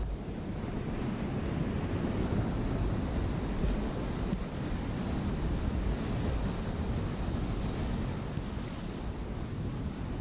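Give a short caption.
Whitewater rapids rushing and splashing right at a kayak-mounted camera, water and spray washing over the microphone.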